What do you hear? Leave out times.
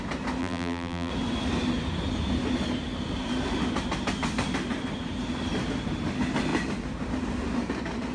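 Freight train of covered hopper cars rolling past at close range: a steady rolling rumble with the clickety-clack of steel wheels over rail joints.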